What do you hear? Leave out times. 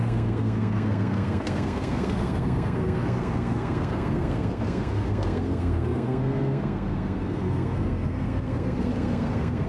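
A procession of supercars, among them Ferraris, Lamborghinis, a Porsche 911 Turbo and Mercedes-AMGs, driving past one after another at a steady pace. Their engines make a loud, continuous mixed drone with no single car standing out.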